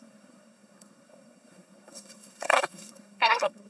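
A cat meowing twice, short calls about a second apart, over a faint steady low hum.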